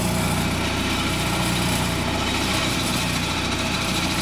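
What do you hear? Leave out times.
Wood lathe switched on and running steadily, with the cutting noise of a diamond parting tool turning a tenon in the spinning wooden post.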